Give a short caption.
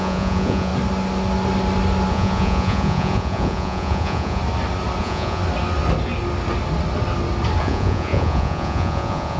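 Running sound inside a JR 415 series 500-subseries electric train's motor car (MoHa 415-507) between stations: wheels rumbling on the rails under a steady electric hum from the motors and gears.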